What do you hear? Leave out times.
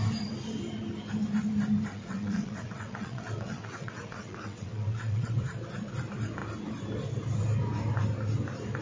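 Blue coloured pencil shading on paper over a clipboard in quick short strokes, a soft fast scratching.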